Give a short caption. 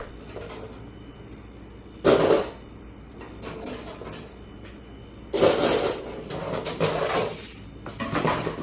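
Steel wire rack clanking and rattling as its tier pieces are lifted out and the frame is folded flat: irregular metal knocks and clatters, with several sharper bangs spread through.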